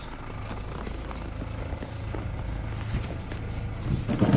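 Footsteps in snow over a steady low rumble, then, near the end, a loud clatter of knocks as the Ford Transit van's rear door is opened.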